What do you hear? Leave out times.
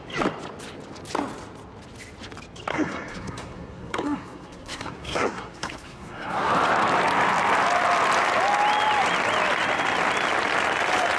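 A tennis rally.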